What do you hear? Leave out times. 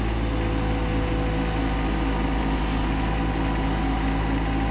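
Bobcat S185 skid steer's diesel engine running steadily.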